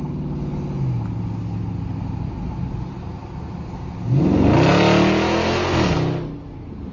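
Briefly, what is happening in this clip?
Dodge Charger Scat Pack's 392 (6.4 L) HEMI V8 heard from inside the cabin, cruising steadily.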